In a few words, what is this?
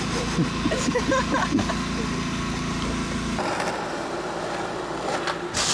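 skateboard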